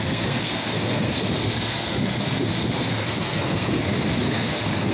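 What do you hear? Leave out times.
Electric multiple-unit passenger train running past and beneath, giving a steady rumble of wheels on rails with a hiss above it.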